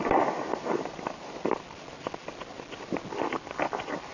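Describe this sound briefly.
Fireworks crackling with irregular sharp pops of varying strength over a low hiss.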